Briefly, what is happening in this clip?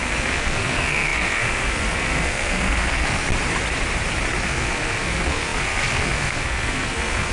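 Steady loud hiss of outdoor noise on the nest camera's microphone.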